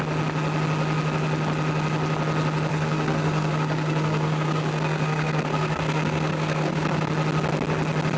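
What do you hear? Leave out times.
Small helicopter in flight, heard from inside the cabin: a loud, steady drone of engine and rotor with a deep constant hum and a fainter higher whine above it.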